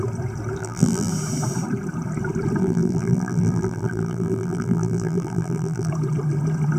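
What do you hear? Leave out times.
Underwater sound of scuba divers breathing on regulators: a continuous rush and gurgle of exhaust bubbles.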